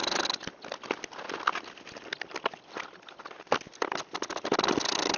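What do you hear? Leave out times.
Hands-on work on a car interior: a socket ratchet clicking on a seat-belt anchor bolt, with metal clinks and rattles of tools and parts and the scraping of carpet and plastic trim being pulled out.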